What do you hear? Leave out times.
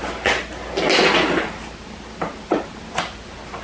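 Cardboard box being handled and opened.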